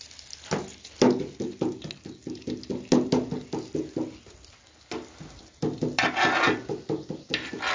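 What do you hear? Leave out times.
Hot oil sizzling as a thin sheet of dough fries in a wide iron pan, with bursts of quick, regular spoon strokes basting and scraping oil over the puffing bread.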